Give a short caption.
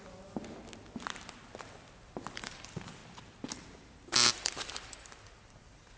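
Footsteps on a gritty, debris-strewn concrete floor, irregular.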